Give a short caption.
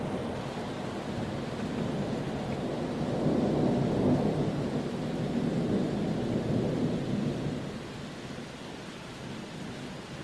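Thunder rolling over steady rain.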